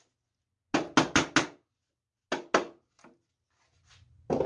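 A mallet tapping the wooden joints of a drawer together: a quick run of four strikes about a second in, then two more, a faint one, and a longer, rougher knock near the end.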